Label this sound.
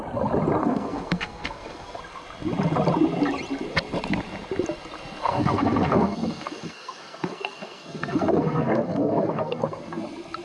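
scuba bubbles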